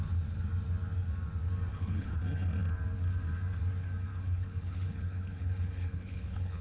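Airboat underway, its engine and propeller running steadily with a loud, deep drone.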